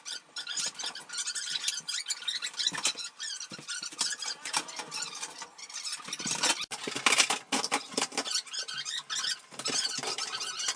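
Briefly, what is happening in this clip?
Light-gauge steel studs and tracks being handled for a partition frame: a busy run of metallic clicks, clinks and scrapes, with squeaks of metal on metal.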